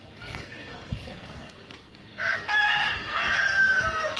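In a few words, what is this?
rooster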